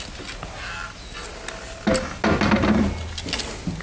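Handling sounds of a long metal level being repositioned across the top of a log: a few knocks and scrapes about two seconds in, then a few small clicks.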